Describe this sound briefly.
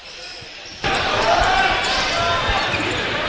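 Basketball being dribbled on a hardwood court, with court noise and crowd voices in a large gym.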